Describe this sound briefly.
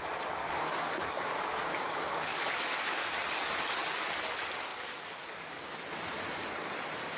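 Heavy rain pouring steadily.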